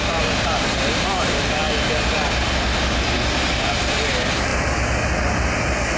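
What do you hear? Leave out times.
Steady shipyard background noise: a continuous low rumble and hiss, with faint distant voices now and then.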